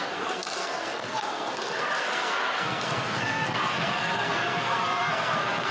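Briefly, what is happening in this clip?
Rink-hockey arena sound: many voices of the crowd and players talking and shouting in the hall, with sharp knocks of the hard ball and sticks against the boards now and then.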